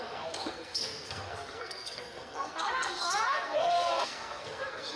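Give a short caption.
Basketball game in a sports hall: the ball bouncing on the hardwood court amid players running, with loud shouts from players and onlookers that come and go, echoing in the large hall.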